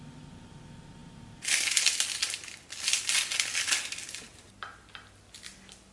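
Crisp toasted bread being broken apart by hand: a loud crackling crunch in two bursts starting about one and a half seconds in, followed by a few small crackles.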